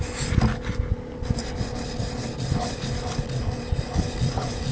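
Flat side of a steel scissor blade rubbed back and forth on a wet sharpening stone, a gritty rasp in uneven strokes, over the steady hum of a small muffin fan.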